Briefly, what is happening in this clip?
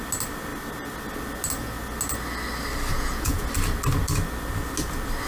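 Computer keyboard typing with scattered sharp clicks.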